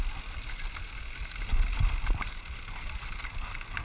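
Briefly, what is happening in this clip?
Scott Scale RC 29 carbon hardtail mountain bike descending a dry dirt singletrack: tyres rolling over the trail with wind rumbling on the microphone, and repeated sharp clatters as the rigid-framed bike hits roots and rocks.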